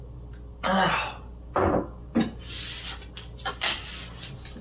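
A ceramic mug set down on a wooden table with a single thunk, after a short breathy vocal sound. Then tarot cards being handled and laid out on the table: a few sharp clicks and brief rustling slides.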